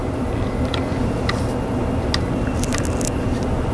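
A few faint, sharp clicks of a USB cable's plug being handled and pushed into its sockets, over a steady low room hum.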